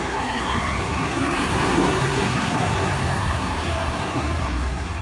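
Automated side-loading garbage truck pulling away, its diesel engine rising in pitch as it accelerates, with a faint high whine above it. The sound breaks off abruptly near the end.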